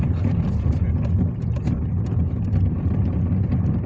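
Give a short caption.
Steady low rumble of a car's engine and tyres heard from inside the cabin as it drives slowly along a paved street.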